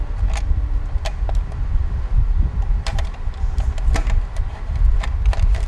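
Plastic toy tanker truck being handled: irregular clicks and knocks of plastic parts over a steady low rumble.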